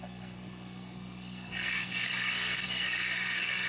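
Steady low hum, joined about halfway through by a loud hiss.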